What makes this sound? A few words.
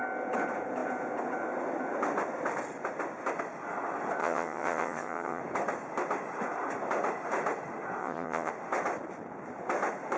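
freight train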